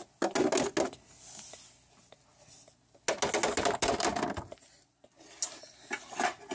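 Small plastic toy figures clattering and tapping as they are moved by hand, in two quick runs of clicks of about a second each, with a few scattered taps later.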